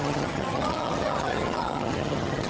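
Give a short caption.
Outdoor street ambience: a steady low rumble of traffic and open air.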